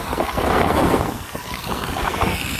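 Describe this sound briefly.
Wind buffeting the microphone in gusts over a Kubota compact tractor's diesel engine running as it drives around.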